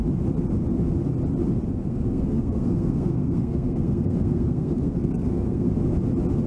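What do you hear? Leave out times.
Brooks River running fast over shallow rapids: a steady, low, rushing noise of water that never lets up.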